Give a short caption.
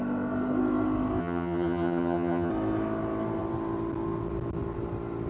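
A 150-horsepower outboard motor on a bass boat is opened to full throttle and accelerates hard as the boat comes up on plane.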